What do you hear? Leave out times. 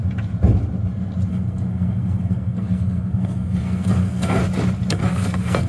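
An engine idling steadily nearby, a low, even hum.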